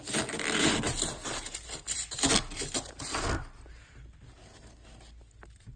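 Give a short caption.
Thick, fluffy freezer frost grown with a humidifier being scraped and dug out with a metal utensil.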